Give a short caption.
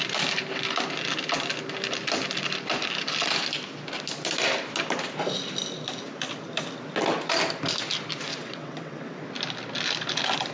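Small screwdriver clicking and tapping on a laptop's plastic bottom case as screws are backed out under the battery bay, making irregular light clicks throughout.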